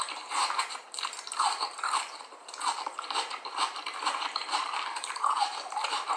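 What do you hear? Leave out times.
Raw cornstarch being chewed close to the microphone: a dense, continuous fine crunching and crackling.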